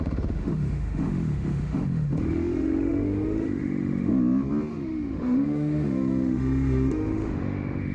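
Kawasaki KX250F dirt bike's single-cylinder four-stroke engine pulling away and accelerating. The revs climb and drop back several times as it shifts up through the gears.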